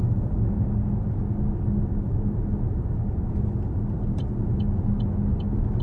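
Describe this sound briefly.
Cabin noise inside a moving 2023 Opel Grandland GSe plug-in hybrid: steady tyre and road rumble.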